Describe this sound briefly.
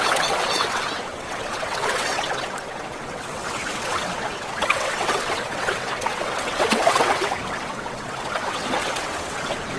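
Water rushing and sloshing along a sailboat's hull under way, as a steady wash that swells and eases irregularly.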